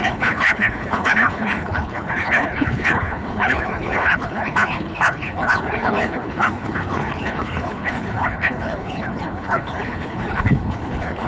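House sparrows chirping, short calls repeated a few times a second that thin out after about seven seconds.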